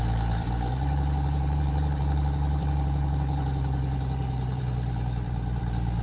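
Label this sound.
car engine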